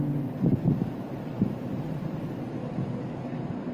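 Steady low rumble with wind noise on the microphone. A hummed tone trails off about half a second in, and a few sharp knocks follow about a second in.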